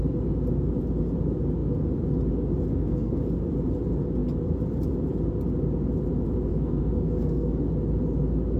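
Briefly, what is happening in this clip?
Steady low cabin rumble of an Airbus A320neo in flight, the airflow and its two CFM LEAP-1A turbofan engines heard from inside the cabin at a window seat.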